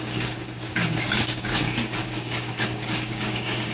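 Cats crunching dry kibble: an irregular run of small crisp clicks and ticks, over a steady low electrical hum.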